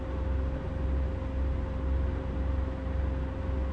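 Steady low hum and hiss with a faint steady high tone running under it: the background noise of the recording setup, with no distinct event.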